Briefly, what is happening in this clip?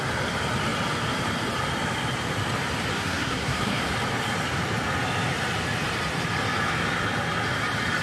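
Steam locomotive at a distance, moving slowly, heard as a steady hiss of steam without distinct exhaust beats.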